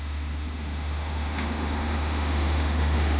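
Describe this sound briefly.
Diesel tanker trucks on the road.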